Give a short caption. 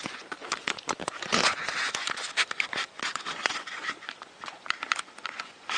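Scissors snipping through a thin Depron foam sheet with paper plans taped to it, with crackling and rustling of the paper and foam as the pieces are handled.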